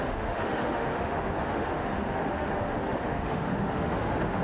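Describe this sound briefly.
Rushing air over a body-mounted camera's microphone during a base jump flight: a steady, loud wind roar throughout.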